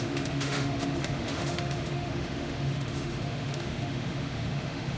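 A few faint light clicks and clinks of beads and fine chain being handled while a tangled strand is picked apart, mostly in the first two seconds, over a steady low hum.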